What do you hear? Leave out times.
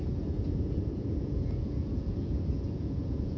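Steady low rumble of an Airbus A320's jet engines and rushing air, heard inside the cabin in flight.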